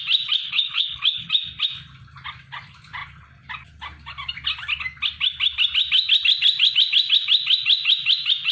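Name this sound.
bulbul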